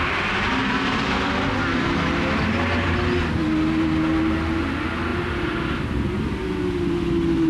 Scarborough UK - Scarborough Road Races 2017 ... classic superbikes ...
Cock o' the North Road Races ... Oliver's Mount ... Classic Racing Machines practice ...